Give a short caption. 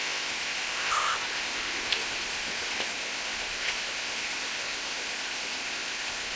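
Steady hiss of background noise.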